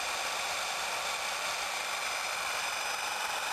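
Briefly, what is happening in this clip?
Electric drill spinning a 180 V DC permanent-magnet treadmill motor, which is being driven as a generator.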